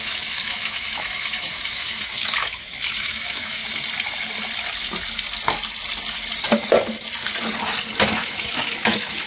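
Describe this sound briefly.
Tap water running steadily into a basin during hand dishwashing.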